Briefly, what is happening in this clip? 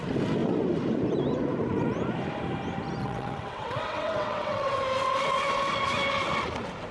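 Pro Boat Zelos 36-inch twin-brushless RC catamaran making high-speed passes.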